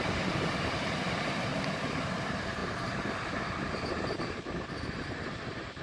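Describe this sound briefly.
A PKP class ET42 twin-section electric locomotive passes close by with no train behind it: its wheels rumble over the rails, with scattered clicks at rail joints.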